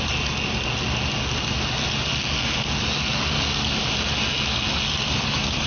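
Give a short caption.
Model Class 66 diesel hauling a long goods train on a model railway.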